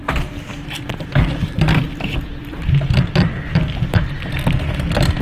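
Irregular clicks, knocks and rattles over a low rumble, from a bicycle being ridden with a phone held on it; the loudest knocks come about one and one and a half seconds in and again near the end.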